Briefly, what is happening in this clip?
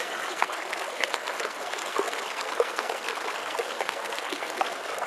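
Shallow stream flowing and babbling over rocks and pebbles, a steady rush with fine trickling and splashing detail.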